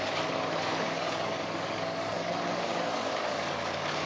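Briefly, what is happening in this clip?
Passenger airboat's engine and caged air propeller running steadily at speed on its first trial run.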